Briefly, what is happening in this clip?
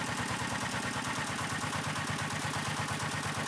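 Engine of a large water pump running steadily with a rapid, even beat.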